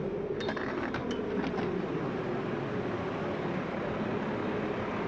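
Mack garbage truck's diesel engine idling steadily. About a second in comes a quick run of metallic clinks from the dumpster enclosure's swinging gate.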